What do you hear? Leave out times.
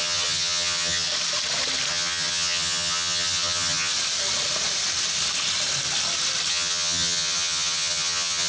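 Bathroom sink tap running hot water steadily into the basin.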